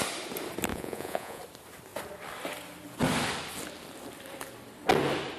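Knocks and thumps from a 2012 GMC Terrain: the hood release lever being pulled near the start, then heavier thuds and a slam of the car being handled and shut, the loudest about three and five seconds in.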